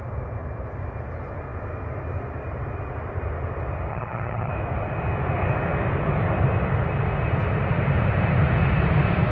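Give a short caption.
Twin-engine jet airliner's turbofans spooling up for take-off.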